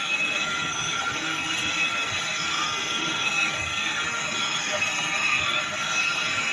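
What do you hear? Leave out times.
CNC vibrating-knife cutting machine running as it cuts cardboard: a steady mechanical whine from the high-frequency oscillating blade head and its drives, with several thin high tones held over an even hum.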